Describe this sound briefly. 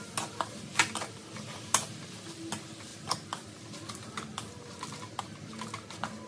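Wooden spatula scraping and knocking against a steel wok while stir-frying.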